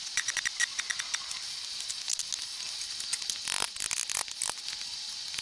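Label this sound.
clicks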